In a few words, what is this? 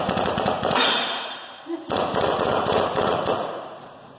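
hydraulic press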